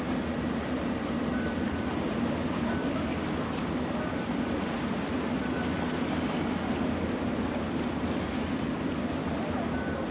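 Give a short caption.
A harbour ferry's diesel engines running steadily as the vessel goes astern, a constant low drone over the wash of churned water.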